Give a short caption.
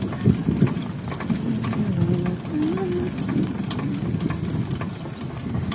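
Uneven low rumble of wind and road noise while riding a bicycle, with scattered sharp clicks and rattles.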